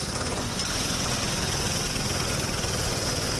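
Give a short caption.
Go-kart engine running steadily at racing speed, heard from a camera on the driver's helmet.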